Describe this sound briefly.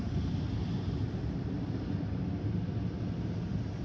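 Automatic tunnel car wash machinery running, heard from inside the car's cabin.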